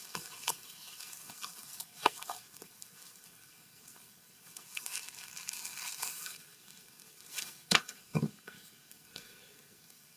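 Shavings bedding and a cardboard toilet paper tube rustling and crinkling as a hedgehog rummages with its head in the tube, with scattered light clicks. Two sharper knocks come about seven and a half seconds in, and it goes quieter after that.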